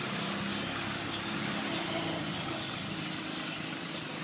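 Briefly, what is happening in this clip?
Road traffic: vehicle engines running with a steady low hum over a continuous wash of noise.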